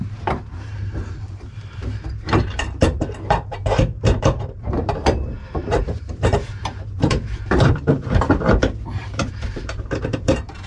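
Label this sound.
bolts and tools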